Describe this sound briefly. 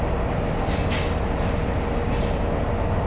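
Onboard running sound of a JR YC1 series hybrid railcar with Hitachi VVVF traction equipment: a steady rumble of wheels and running gear.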